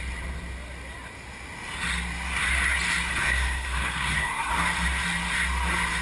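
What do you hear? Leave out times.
A bunch of road racing bicycles sweeping through a corner close by, tyres and drivetrains making a whooshing rush.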